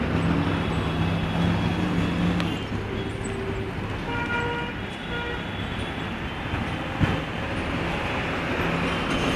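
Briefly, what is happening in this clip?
Steady road traffic noise from engines of passing vehicles on a busy street, with a few brief tones sounding over it.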